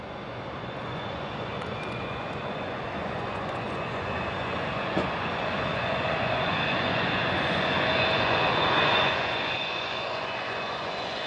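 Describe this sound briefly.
Boeing 777-300ER's GE90 turbofan engines whining and rumbling on final approach, growing louder as the jet nears.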